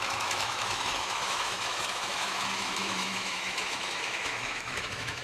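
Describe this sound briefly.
Battery-powered BNSF toy train from the USA Train Series set running on its plastic track: a steady, hissing train noise with a patter of small clicks. Its weak running is taken for pitiful.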